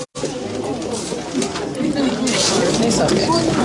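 Many indistinct voices of guests talking over one another, growing louder in the second half, with a brief gap in the sound just after the start.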